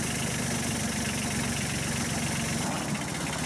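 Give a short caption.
Kubota B8200 tractor's three-cylinder diesel engine running just after starting, its pitch shifting several times as the tractor is driven and the front loader is raised.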